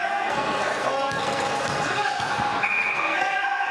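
A ball thudding on a hard indoor court floor, with voices and steady held tones over it; one higher held tone sounds briefly about three seconds in.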